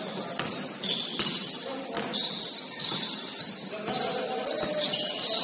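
Basketball game play in a gym: a basketball bouncing on the court with several irregularly spaced thuds, under indistinct players' voices.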